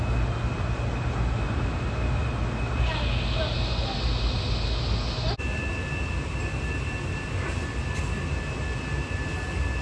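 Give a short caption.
Interior of a Honolulu Skyline driverless light-rail car in motion: a steady low rumble with a high, steady whine from the electric drive.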